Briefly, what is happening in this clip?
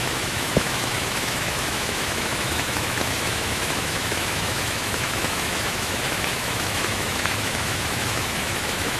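Steady rain falling, an even hiss with a few louder single drops standing out.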